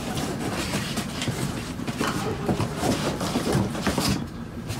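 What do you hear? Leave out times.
Chihuahuas' claws pattering and scratching on a floor mat as they move about, with scattered clicks and rustles.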